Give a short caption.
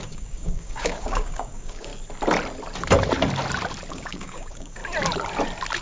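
Water sloshing and splashing against the side of a boat as a netted alligator is hauled alongside, with irregular knocks and rubbing against the hull.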